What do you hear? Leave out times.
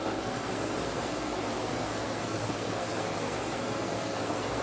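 Steady room tone: an even hiss with a low, constant hum underneath and nothing else happening.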